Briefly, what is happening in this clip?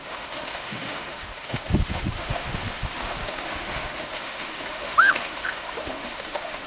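Lake water splashing and sloshing around a floating foam water mat as people scramble and wrestle on it, with a few dull thuds of feet and bodies on the mat.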